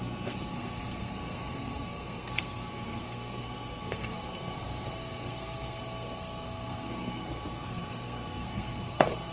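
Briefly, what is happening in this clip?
Steady electrical hum made of several fixed tones.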